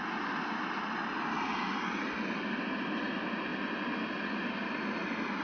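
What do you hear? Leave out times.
Steady hiss of static from the speaker of a 1976 RCA XL100 portable colour TV coming on.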